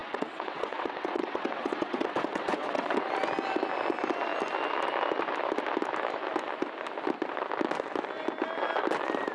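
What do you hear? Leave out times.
Fireworks display.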